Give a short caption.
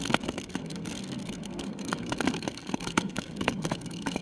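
Mountain bike being ridden hard over rough dirt singletrack, heard from the bike itself: a continuous, dense clatter of rattles and knocks from the frame, chain and camera mount, mixed with tyre and wind noise.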